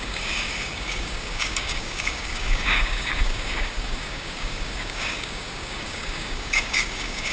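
Steady low wind rumble on the microphone, with scattered crackles of dry leaves as a small landed bass flops on the leaf-covered bank, and a quick run of crackles near the end.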